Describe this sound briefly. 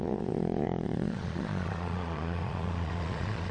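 Honda ADV 150 scooter's single-cylinder engine running steadily on the move, under a haze of wind and wet-road tyre noise.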